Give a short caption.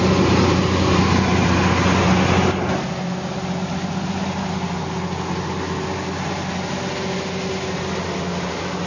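Large diesel generator set running steadily, a constant low engine drone.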